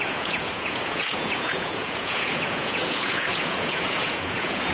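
Night-time forest ambience: a steady hiss with short, irregular ticks and scuffs scattered through it.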